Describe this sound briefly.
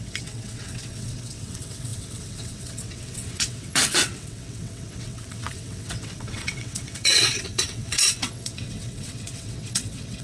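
Metal utensils clinking and scraping against a small frying pan and metal tray as sausages are cut and cooked, with scattered sharp clatters over a steady low hum.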